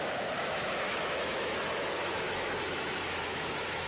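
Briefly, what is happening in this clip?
Jet engine running: a steady high whine over a rushing roar.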